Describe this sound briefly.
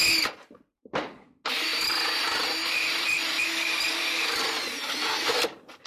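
Cordless drill spinning a wheel attachment against the dryer's sheet-metal front panel, grinding off old excess sealer: a steady motor whine with scraping.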